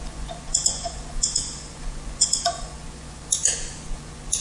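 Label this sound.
mouse clicks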